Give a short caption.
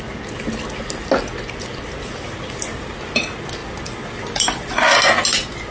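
Metal spoons clinking and scraping against metal bowls as children eat: a few sharp, scattered clinks.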